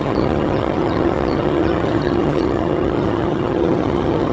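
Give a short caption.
Steady electric hum from a parked NS Sprinter electric train standing with its systems running.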